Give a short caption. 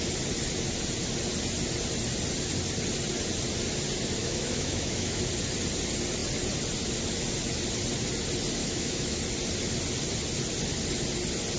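Misting equipment running steadily as it sprays a fog of treatment agent: a constant machine drone with a few low hum tones under a steady high hiss of spray.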